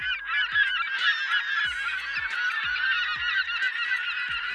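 A large flock of birds calling together: many short, overlapping calls at once, loud and continuous. Beneath them a low thud repeats roughly once a second.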